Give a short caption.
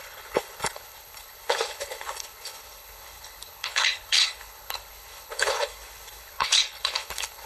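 3D-printed PLA plastic parts handled and fitted together by hand: irregular clicks and clacks, with a few sharper snaps.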